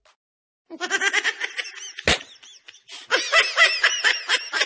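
Laughter in quick, high-pitched ha-ha pulses, with a single sharp hit about two seconds in.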